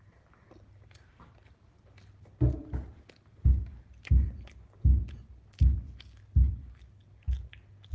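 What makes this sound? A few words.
chewing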